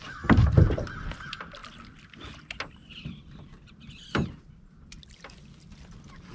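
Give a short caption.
A few faint ticks.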